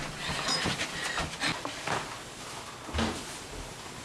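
A few scattered short knocks and clicks over low room noise.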